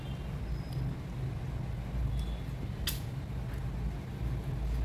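Steady low background rumble, with a few light metallic clinks of a steel bowl against a steel plate near the start and a sharp click about three seconds in.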